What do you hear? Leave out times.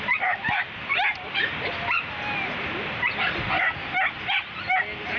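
Pyrenean Shepherd barking in short, high yips over and over as it runs.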